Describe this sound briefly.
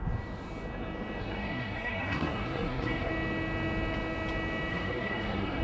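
Wind buffeting an action camera's microphone high on a steel tower crane, with knocks and clanks of hands and boots on the mast's steel ladder and rails.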